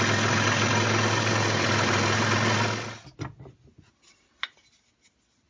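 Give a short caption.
Makita scroll saw running steadily, its reciprocating blade cutting through wood.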